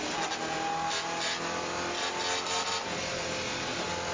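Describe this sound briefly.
Rover V8 engine of a Triumph TR7 race car, heard from inside the cabin while racing at speed.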